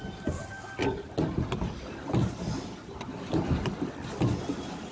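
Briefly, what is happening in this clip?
Plastic pedal boat under way.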